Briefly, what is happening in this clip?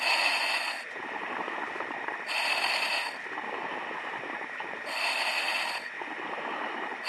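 A diver's breathing heard over the diving radio.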